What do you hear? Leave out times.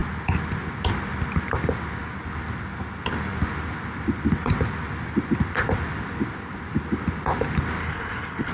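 Computer keyboard keys clicking in scattered single taps and short quick runs, over a faint steady hiss.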